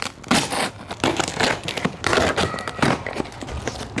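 Large scissors cutting open a shiny plastic padded mailer: the packaging crinkles and crackles in a dense, irregular run of sharp snaps.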